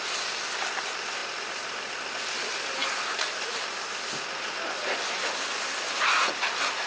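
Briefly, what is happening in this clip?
A burning Peugeot van being doused with a fire hose: a steady hissing rush of water spray and steam on the fire, broken by several sharp pops and cracks from the burning vehicle.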